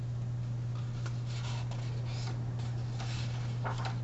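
Soft paper rustles and handling noises from a picture book being opened and its pages handled, over a steady low electrical hum.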